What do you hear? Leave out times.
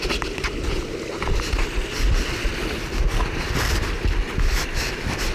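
Steady rush of a rain-swollen waterfall and stream, with scattered clicks and knocks from steps and handling on rock.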